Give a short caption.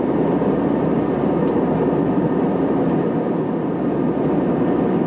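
Steady cabin drone of an Airbus A320-214 in flight, the hum of its CFM56 turbofan engines heard from inside the cabin at a window seat.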